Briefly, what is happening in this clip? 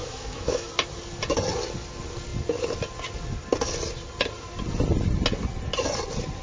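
A metal spoon stirring and scraping a spice masala frying in oil in an aluminium pot, with steady sizzling and frequent sharp clicks of the spoon against the pot. This is the bhuna stage, the onion-tomato masala and ground spices being fried well.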